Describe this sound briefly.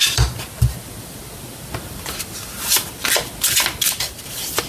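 A deck of Sibilla cards shuffled by hand, in several short bursts of crisp card clicks with pauses between them.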